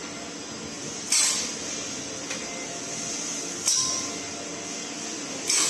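High-frequency (RF) plastic welding machine cycling on clear plastic tubing: a sharp hissing burst about every two and a half seconds, three in all, each fading within about half a second, over a steady machine hum.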